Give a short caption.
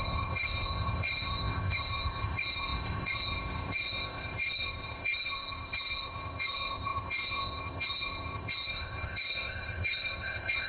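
Grade-crossing warning bell ringing in a steady, regular rhythm over the low rumble of diesel switcher locomotives, an EMD SW1500 among them, crawling through the crossing.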